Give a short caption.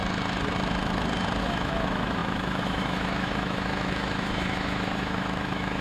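Engines running steadily: an even, unchanging drone with a constant low hum.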